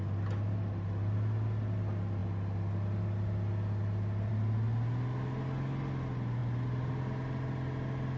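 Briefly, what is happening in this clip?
JCB backhoe loader's diesel engine working hard under load as it drags chained logs through mud.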